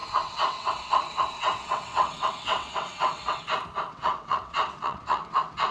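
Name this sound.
model locomotive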